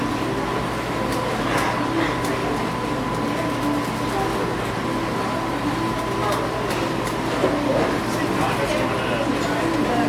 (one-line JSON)
{"title": "The Canadian Grilling Company, Mackintosh-Corry Hall, University Ave, Kingston, ON, Canada - The Canadian Grilling Company", "date": "2018-03-20 17:45:00", "description": "Please refer to the audio file for names of the location and the recordist. This soundscape recording is part of a project by members of Geography 101 at Queen’s University.", "latitude": "44.23", "longitude": "-76.50", "altitude": "92", "timezone": "America/Toronto"}